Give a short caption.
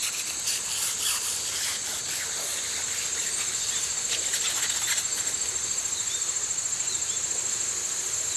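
Steady high-pitched chorus of insects trilling.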